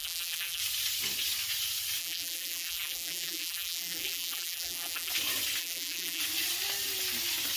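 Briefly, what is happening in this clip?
Pigs grunting and squealing in short calls over a steady hissing noise.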